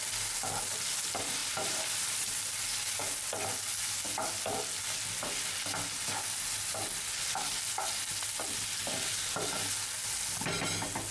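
Diced courgette sizzling in oil in a frying pan, with a steady hiss, while a wooden spoon stirs it, scraping and knocking against the pan about twice a second; one louder scrape comes near the end.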